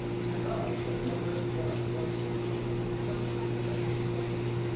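Armfield pipe-friction test rig's water pump running with a low, steady hum.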